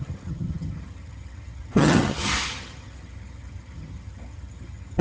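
Firecrackers going off: one sharp bang about one and a half seconds in and another near the end, each followed by a rolling echo that dies away.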